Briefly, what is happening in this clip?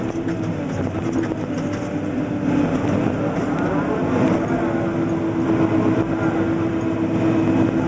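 Komatsu PC300 excavator's diesel engine and hydraulics running, heard from inside the cab while digging and loading.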